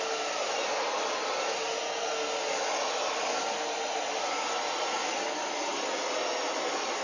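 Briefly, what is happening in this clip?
Upright carpet cleaner running steadily as it is pushed back and forth over carpet, a loud even motor noise with a faint high whine on top.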